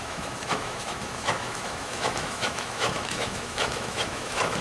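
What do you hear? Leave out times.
A horse's hooves striking sandy indoor-arena footing at a trot.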